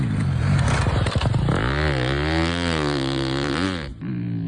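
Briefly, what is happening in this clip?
Dirt bike engine revving hard as it rides past, its pitch climbing and dropping again and again. The sound comes in several short takes that cut off abruptly.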